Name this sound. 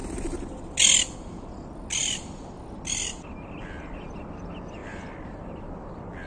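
crow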